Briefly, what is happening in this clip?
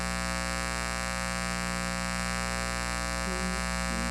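Steady electrical mains hum and buzz, a stack of many evenly spaced tones.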